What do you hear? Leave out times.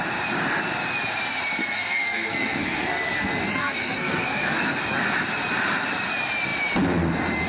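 Jet engine of the School Time jet-powered school bus running loud.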